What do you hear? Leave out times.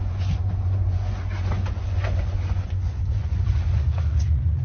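Cloth rustling and light handling sounds as a pair of overalls is pulled on and the straps adjusted, over a steady low hum.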